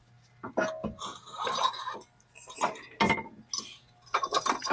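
Metal clinking, scraping and knocking as the old passenger-side CV axle of a 2005 Toyota Camry is worked free and pulled out. A sharp knock a little after three seconds in is the loudest, and a quick run of clinks comes near the end.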